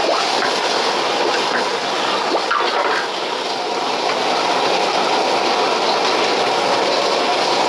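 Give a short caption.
Bamboo wok brush scrubbing and swishing water around a wok set on a lit commercial gas wok burner, which runs under it as a steady rushing noise. The scrubbing is heavier in two stretches, with scattered clinks of metal.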